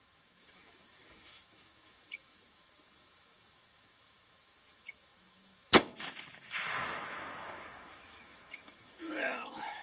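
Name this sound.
rifle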